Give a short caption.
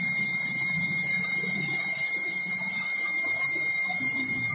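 Steady background hiss with a constant high-pitched whine, level throughout, and only faint low sounds beneath it.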